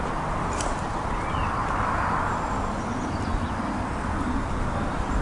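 Steady outdoor background noise with a low rumble, and a couple of faint bird chirps.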